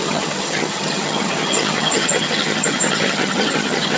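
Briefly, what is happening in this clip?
Small terrier panting quietly.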